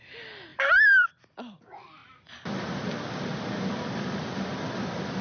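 A toddler's short, loud, high-pitched squeal about half a second in, among a few softer baby sounds. About two and a half seconds in it gives way to the steady rush of river water pouring over rocky rapids.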